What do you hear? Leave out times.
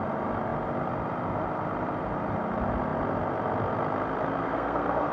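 MV Agusta Brutale 800 Rosso's three-cylinder engine under steady wind and road rush.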